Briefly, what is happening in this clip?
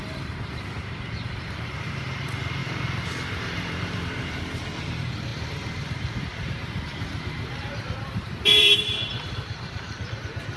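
Steady low rumble of vehicle engines and traffic.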